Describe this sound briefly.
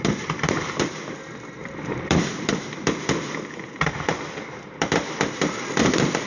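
Aerial fireworks display.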